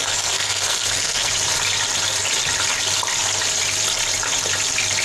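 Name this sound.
frying food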